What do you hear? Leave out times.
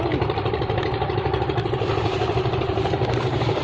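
An engine running steadily with an even low rumble.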